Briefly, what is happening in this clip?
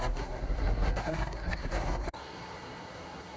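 Jet blast from a Boeing 717's two rear-mounted Rolls-Royce BR715 turbofans at takeoff thrust, aimed straight at the microphone: a very loud, low rumble with heavy wind buffeting.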